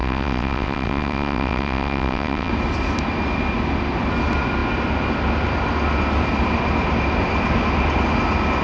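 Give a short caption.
SNCF BB 67400 diesel locomotive hauling Corail coaches, approaching slowly and drawing past. Its low engine rumble grows steadily louder, with a steady high-pitched whine over it.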